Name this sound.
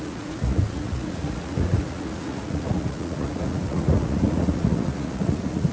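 thunderstorm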